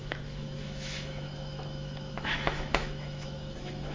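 A low, steady hum, with a few light clicks and a short scrape of chalk on a chalkboard about two and a half to three seconds in as writing begins.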